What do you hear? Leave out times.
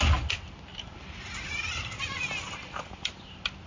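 Small electric RC car's motor and gearing whining, the pitch rising and falling as it speeds up and slows down.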